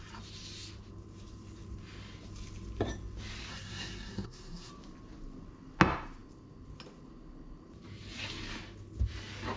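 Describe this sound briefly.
Kitchen knife slicing mushrooms on a wooden cutting board.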